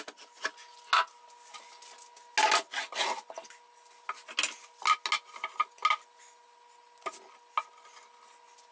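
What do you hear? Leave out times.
Woodworking tools on a bench.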